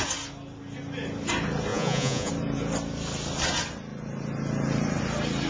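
A barbell loaded with plates and hanging chains is lowered from a deadlift lockout and set down on a rubber gym floor. Sharp knocks and clanks of chain links and plates come about half a second and one and a half seconds in, and the loudest thud about three and a half seconds in.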